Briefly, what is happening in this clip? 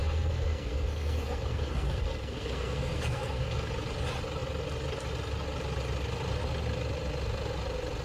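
Engine of a Toyota Hilux pickup running steadily at low revs as it crawls down a steep rocky track, with a few faint clicks.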